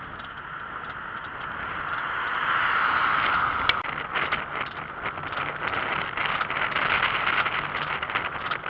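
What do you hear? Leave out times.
Velomobile rolling along an asphalt road: a steady hiss of tyres and wind with many small rattles and clicks from the shell.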